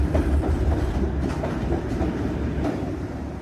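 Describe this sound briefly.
Two-section diesel locomotive running light, without wagons, passing close by: a deep, steady engine rumble with wheels clicking now and then over the rails.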